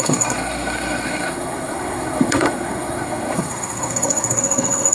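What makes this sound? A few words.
insect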